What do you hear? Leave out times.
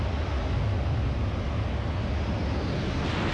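Freefall wind rushing loudly and steadily over a skydiver's camera microphone, dipping briefly a few times.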